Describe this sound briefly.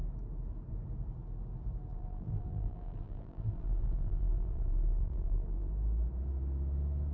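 Low, steady driving rumble inside the cabin of a VW Golf 7.5 R, engine and road noise, rising and falling with speed.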